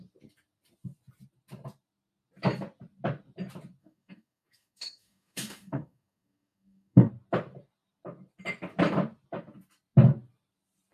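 Rummaging through a cupboard for glass perfume bottles: a string of short, irregular knocks and clinks, louder and closer together in the second half.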